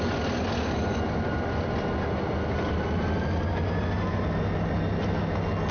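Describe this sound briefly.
A freight train of tank wagons passing close behind an EMD diesel-electric locomotive.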